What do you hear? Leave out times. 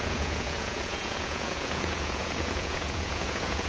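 Heavy rain pouring steadily onto a rooftop garden, an even hiss of falling water and drops hitting surfaces.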